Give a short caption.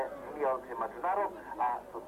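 Speech only: a voice talking without a break, sounding thin like a broadcast.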